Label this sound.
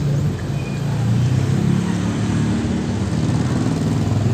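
motorcycle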